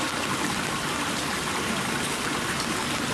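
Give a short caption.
Steady rain falling, an even hiss of water with no single sound standing out.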